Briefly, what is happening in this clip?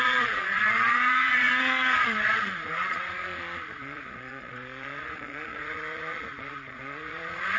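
Snowmobile engine working through deep powder, its pitch rising and falling as the throttle is opened and eased off.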